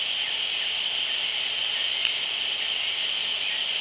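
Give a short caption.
A steady high-pitched hiss from an HF35C RF analyser's audio output held at a smart meter.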